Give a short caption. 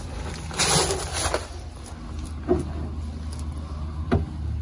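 Power tools working the sheet metal of a van rocker panel, heard in edited snatches.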